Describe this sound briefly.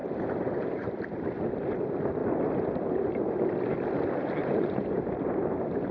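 Strong gusty wind buffeting the microphone over the steady rush and splash of choppy water along the hull of a sailing kayak under way.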